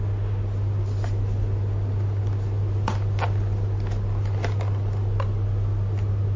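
Several sharp plastic clicks and knocks from a Khind VC9678 handheld cordless vacuum as its dust tank release button is pressed and the clear plastic dust tank is pulled off the body. The loudest click comes a little over two and a half seconds in, the rest follow over the next two seconds, all over a steady low hum.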